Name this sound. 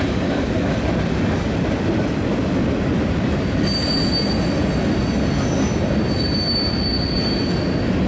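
train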